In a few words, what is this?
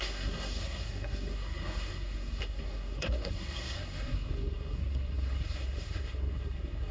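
car engine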